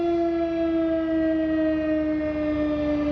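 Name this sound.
warning siren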